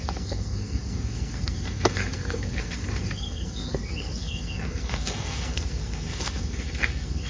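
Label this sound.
cookware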